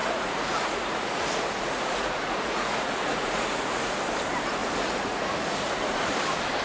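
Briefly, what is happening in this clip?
Ocean surf breaking and washing onto the beach in a steady, continuous rush, with some wind.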